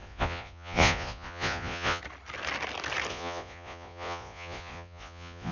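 Irregular rustling and crinkling close by, with several sharp clicks and knocks and a longer rustle around the middle.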